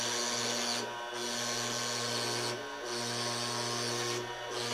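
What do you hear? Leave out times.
CNC router spindle running with a small router bit cutting sheet material: a steady hum with a rasping cutting noise on top.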